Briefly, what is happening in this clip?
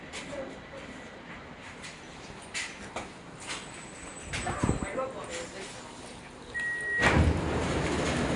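Metro train doors closing.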